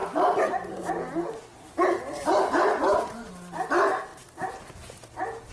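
Central Asian Shepherd puppies barking in runs of quick, high-pitched yaps, in three main bursts and a short one near the end.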